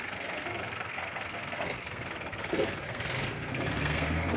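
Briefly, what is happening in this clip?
Diesel tractor engines, a Mahindra 475 DI XP Plus and a John Deere 5045, running steadily up close.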